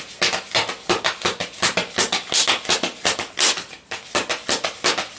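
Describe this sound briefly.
A deck of oracle cards being shuffled by hand.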